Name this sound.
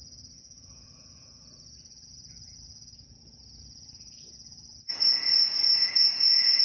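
insects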